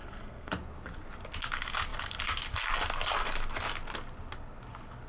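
Foil trading-card pack wrapper crinkling and tearing as it is opened and handled, in a cluster of crackles over about two seconds near the middle, after a few light clicks of cards being handled.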